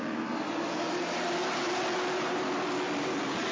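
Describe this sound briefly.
A pack of race trucks lapping an oval: many engines running at once, their pitches rising and falling and overlapping as they pass.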